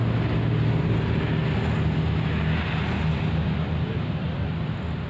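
Komatsu PC130F excavator's diesel engine running steadily with a low, even hum.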